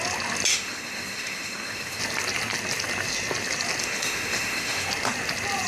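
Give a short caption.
Chicken afritada in tomato sauce simmering in a pot, a steady bubbling hiss, with sharp clinks of a utensil against the pot as hotdog slices are stirred in.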